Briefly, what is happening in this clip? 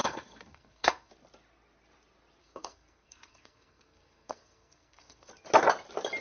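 Fired clay bricks being pulled out of a brick wall and dropped onto a pile: single sharp clacks of brick on brick.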